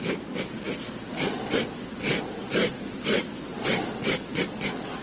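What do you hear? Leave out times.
Drawing strokes on paper.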